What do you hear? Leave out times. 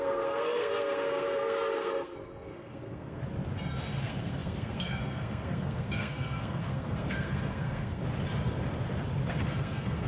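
A Southern Railway steam locomotive's chime whistle blows the grade-crossing signal of long, long, short, long as the train approaches a road crossing. After the last blast the coaches roll through with a steady rumble and clickety-clack of wheels on rail joints.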